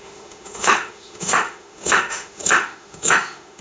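Kitchen knife dicing a raw potato on a wooden cutting board: a steady run of about five cuts, each ending in a sharp knock of the blade on the board, nearly two a second, starting about a second in.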